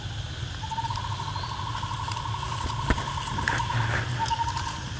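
Outdoor ambience: a steady low rumble under a rapid high trill of quick pulses, first one long run of about two seconds, then several short bursts. A single sharp tap comes about halfway through.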